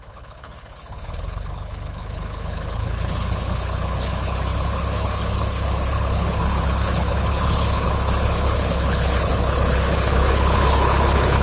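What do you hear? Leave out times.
Swaraj 960 FE tractor's diesel engine running under load while tilling a field.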